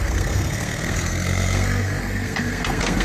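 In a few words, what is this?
backhoe loader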